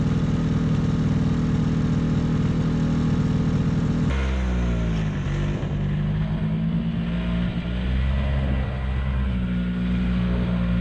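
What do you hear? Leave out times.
Yamaha Bravo 250cc two-stroke snowmobile engine running.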